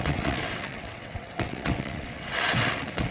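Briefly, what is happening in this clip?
Fireworks display.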